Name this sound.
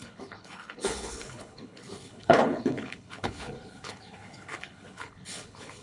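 clattering objects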